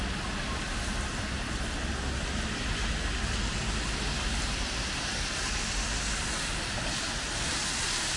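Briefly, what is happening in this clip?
City street traffic: a steady rush of car engines and tyres.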